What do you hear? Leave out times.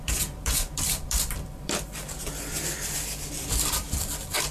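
A scalpel blade scraping hardened super glue off a keyboard circuit board in repeated short, irregular strokes.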